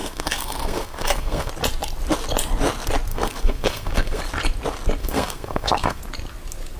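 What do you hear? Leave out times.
Chewing and crunching of a crusty, sesame-coated fried bun with a dark bean-paste filling: a steady run of small crunches and mouth clicks.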